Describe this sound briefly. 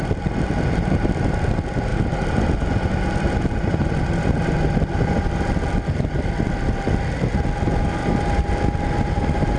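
Motorcycle cruising at a steady speed: engine running with a steady whine under heavy wind rumble on the bike-mounted camera's microphone.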